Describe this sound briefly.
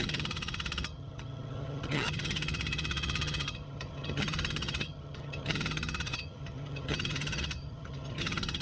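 Half-inch air impact wrench run in about nine short bursts of rapid hammering as it tightens a car wheel's lug nuts.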